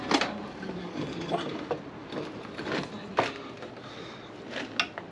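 Metal parts knocking and clicking as a rear drive shaft is worked into its hub carrier on an MG TF subframe: about eight sharp knocks at irregular intervals, with handling noise between them.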